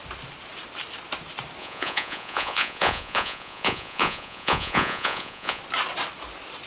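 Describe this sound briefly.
Stones knocking and scraping against each other as they are set by gloved hands in a row along the base of a wall.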